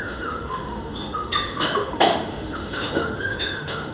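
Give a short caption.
Miniature pinscher whining and crying in a run of short high whimpers that rise and fall in pitch: a dog begging to be let into the house. A few sharp knocks against the glass door come in between.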